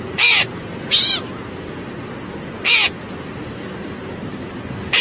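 A crow cawing three times, loud harsh calls spaced about two and a half seconds apart, with a short meow about a second in.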